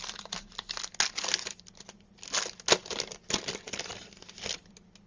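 Foil trading-card pack wrapper crinkling and rustling in the hands, with irregular crackles as it is handled and opened.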